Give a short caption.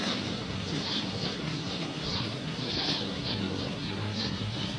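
Birds chirping faintly in short, repeated calls over a steady background hiss of outdoor ambience.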